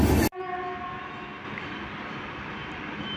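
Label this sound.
train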